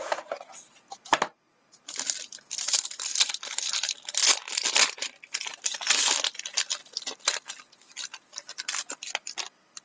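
Plastic wrapping on a stack of trading cards crinkling and tearing as it is pulled open by hand. The rustling is dense and crackly, breaks off briefly about one and a half seconds in, and stops near the end.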